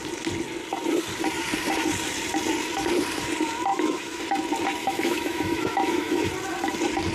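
A wooden spatula stirs and scrapes a masala of onion, garlic, tomato and spices around a clay handi, with irregular scrapes and knocks several times a second over a steady sizzle. The masala is frying down with a splash of added water.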